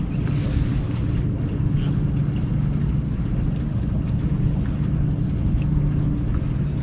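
Low, steady electric hum aboard a bass boat, swelling and easing every couple of seconds, over a low rumble of wind on the microphone.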